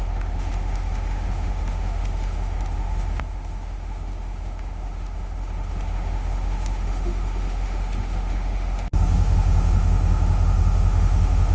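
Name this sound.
diesel locomotive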